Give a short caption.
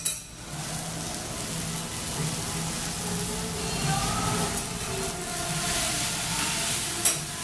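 Food sizzling on a teppanyaki steel griddle while metal spatulas scrape and tap against the hot plate, giving frequent sharp clicks over the steady sizzle.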